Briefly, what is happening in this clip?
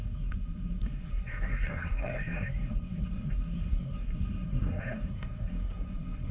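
Snow-plow truck pushing through a blizzard, heard from a camera mounted outside the cab: a loud, dense rush of wind and blowing snow hitting the microphone over the truck's running.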